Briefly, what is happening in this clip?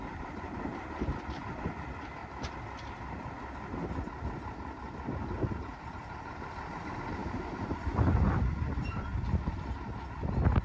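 Diesel engine of a 1972 Mack RL600L dump truck idling steadily, with gusts of wind on the microphone.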